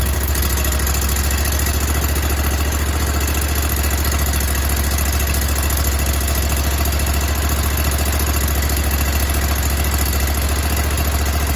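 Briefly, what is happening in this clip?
Briggs & Stratton Vanguard 23 HP V-twin engine, just repowered into a John Deere 318 garden tractor, running right after its first start.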